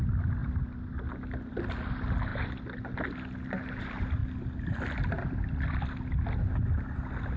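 Wind buffeting the microphone in irregular low rumbles over open water, with small splashes and water lapping, under a steady low hum.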